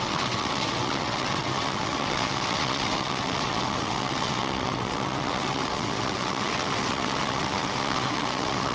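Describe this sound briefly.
CLAAS Mega 204 combine harvester running as it cuts and threshes wheat: a steady diesel engine note under the even rush of the threshing machinery.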